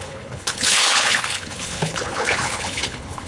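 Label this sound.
water pouring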